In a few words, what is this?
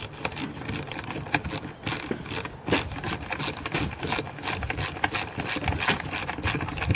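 ratchet wrench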